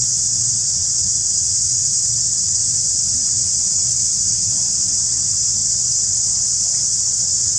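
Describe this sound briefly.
Cicadas droning in a loud, steady high-pitched chorus, with a low rumble underneath.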